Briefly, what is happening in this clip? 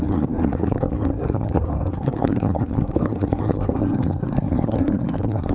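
Steady wind rush over the microphone of a bike-mounted action camera at riding speed, mixed with tyre and road noise.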